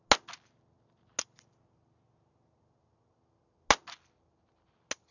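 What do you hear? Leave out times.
Seven suppressed shots from a Ruger Mark-series .22 LR pistol firing standard-velocity ammunition through an older .22 suppressor, at uneven intervals.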